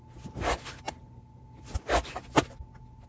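Knife blade drawn through thin leather along a metal ruler: several short scraping cuts, spaced roughly half a second to a second apart.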